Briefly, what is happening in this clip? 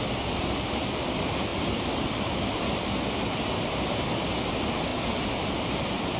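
Reservoir water spilling over a dam's stepped spillway in a steady, loud white-water rush: the overflow after several days of heavy rain.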